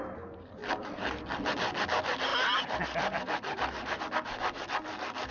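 Sandpaper pulled back and forth around the cut-off steel tube of a Royal Enfield Continental GT 650's rear frame, sanding away burrs and rough bare metal left by an angle grinder before painting. The strokes start about a second in and keep up a fast, even rhythm.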